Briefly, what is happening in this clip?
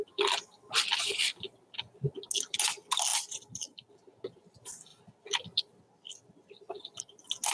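A person chewing crunchy snack food close to the microphone: irregular crisp crunches and wet mouth clicks.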